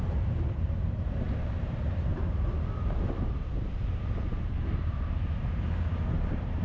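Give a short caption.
Wind buffeting the microphone over a steady low hum, with a few brief louder gusts.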